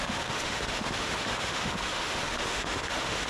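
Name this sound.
rain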